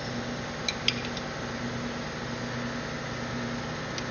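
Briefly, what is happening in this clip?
A steady motor drone with a low hum that swells and fades slowly, and scattered sharp metallic clicks, single or in pairs, from a socket wrench working the engine's bearing cap bolts.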